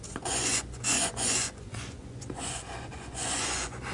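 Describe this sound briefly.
Graphite pencil scratching on a paper sticky note, crossing out items on a written checklist.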